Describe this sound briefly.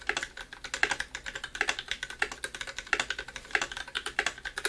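Typing on an Idobao ID80 mechanical keyboard fitted with Everglide Oreo linear switches (Cherry top housings, lubed with Tribosys 3203) and NK_ x Tai-Hao ABS cubic keycaps: a fast, continuous patter of keystrokes.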